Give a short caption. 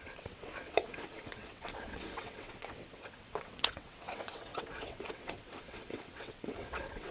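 Close-miked chewing and biting of a chicken ranch wrap made of a flour tortilla, lettuce and breaded chicken: faint, scattered small crunches and wet mouth clicks.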